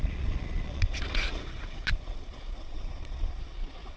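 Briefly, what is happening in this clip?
Wind buffeting a helmet or chest-mounted GoPro's microphone as a low rumble, with the hiss of a snowboard sliding over groomed snow and a few sharp knocks from bumps.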